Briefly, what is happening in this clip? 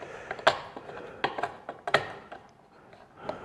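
Light, irregular metallic clicking and scraping as a steel eye bolt is screwed in by hand from below into a T-nut in a plywood table.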